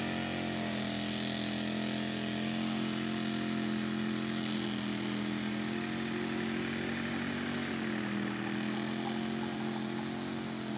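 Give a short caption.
Modified garden pulling tractor's engine running flat out under load during a pull.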